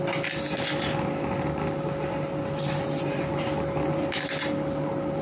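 A steady low hum of kitchen background noise, with four or five brief rustling bursts spread through.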